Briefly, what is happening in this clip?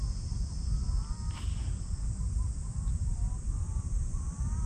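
Steady drone of summer insects, with a low rumble underneath and faint short chirping calls scattered through.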